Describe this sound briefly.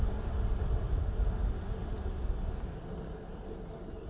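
Wind rumbling on the microphone of a bicycle riding at speed.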